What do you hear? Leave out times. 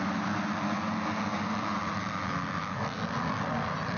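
A pack of motocross bikes at a race start, many engines revving and accelerating together in a loud, steady din.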